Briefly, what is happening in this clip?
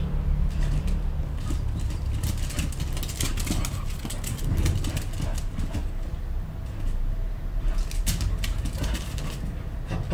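A puppy's claws clicking irregularly on concrete as it scampers and plays, over a low rumble.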